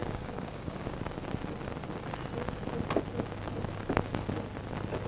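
Hiss and crackle from a worn film soundtrack, with a couple of faint clicks partway through.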